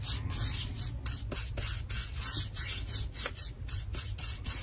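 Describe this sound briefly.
A flat bristle paintbrush swishing across bare sanded wood in quick, repeated strokes, brushing on a base coat of paint. Faint and scratchy.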